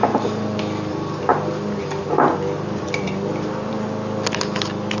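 A spoon stirring and scraping a thick paste of shortening, honey and boric acid in a glass jar: soft squishing with a few separate clinks and scrapes against the glass, the loudest about two and a half seconds in. A steady low hum runs underneath.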